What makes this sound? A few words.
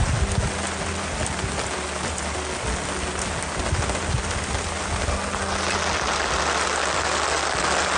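rain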